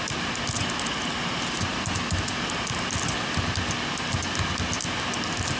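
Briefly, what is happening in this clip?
Typing on a computer keyboard: quick irregular keystrokes in runs, with short pauses, over a faint steady hum.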